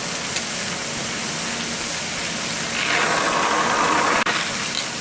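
Oxy-acetylene torch flame hissing steadily as it heats a saw blade's teeth to braze on carbide tips with silver solder, growing louder for about a second and a half around three seconds in.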